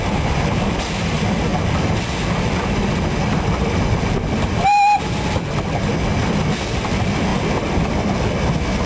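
Narrow-gauge steam locomotive 99 6101 running along the track, a steady low rumble heard from on board, with one short blast of its steam whistle about four and a half seconds in.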